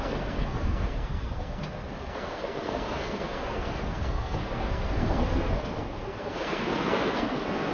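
Sailboat under sail through open-ocean waves: water rushing and splashing past the hull, swelling and easing with the waves, with wind blowing across the microphone.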